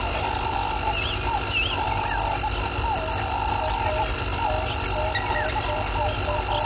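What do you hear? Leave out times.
A dense chorus of wild bird calls: many overlapping short chattering calls that carry on throughout.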